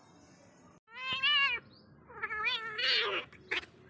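Cats fighting: a wavering yowl about a second in, then a longer, warbling yowl, followed by short harsh hissing bursts near the end.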